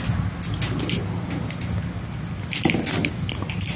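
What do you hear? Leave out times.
Water dripping and lapping in a hot tub, with scattered small drips and splashes.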